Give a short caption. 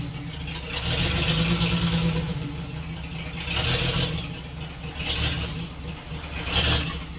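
1976 AMC Gremlin's engine running at idle.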